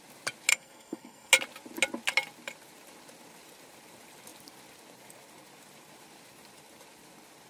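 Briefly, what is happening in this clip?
Scattered clicks, taps and small knocks of cables and hands working inside a metal consumer unit enclosure.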